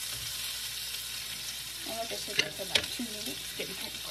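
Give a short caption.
Onions sizzling as they fry in a non-stick pot on a gas burner, slowly browning, while a spatula stirs and scrapes against the pan.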